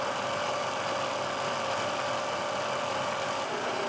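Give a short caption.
Milling machine cutting metal with a small carbide end mill, a steady whine over a hiss of cutting noise.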